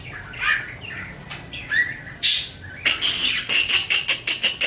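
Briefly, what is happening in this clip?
Budgerigar warbling at length.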